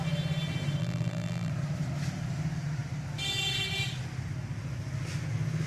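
Street traffic with a steady low engine rumble. A high-pitched vehicle horn sounds for about a second at the start, and again, louder and shorter, about three and a half seconds in.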